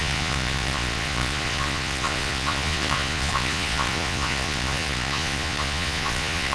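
Steady low background rumble. From about two seconds in, faint short calls repeat at roughly two a second.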